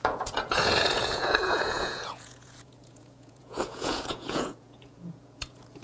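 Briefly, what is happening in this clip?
Close-miked eating sounds.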